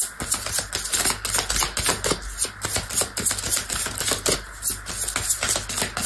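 A deck of tarot cards being shuffled by hand: a quick, uneven run of soft card clicks.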